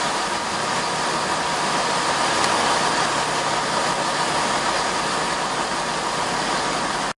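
Class 165 diesel multiple unit pulling slowly into the platform, its diesel engines running steadily with a steady high whine over them. The sound cuts off suddenly near the end.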